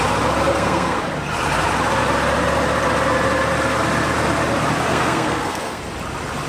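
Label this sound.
truck engine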